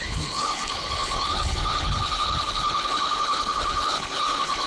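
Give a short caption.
Electric motor and gear drivetrain of an RC crawler truck whining as it drives over pine needles, the pitch wavering up and down with the throttle.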